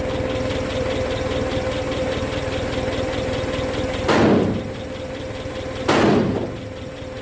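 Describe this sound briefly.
An engine idles steadily with a constant hum.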